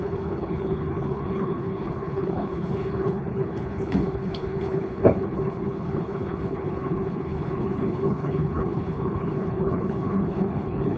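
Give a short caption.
Cabin noise inside an SNCF Z 50000 Francilien electric multiple unit: a steady hum from the train's running equipment.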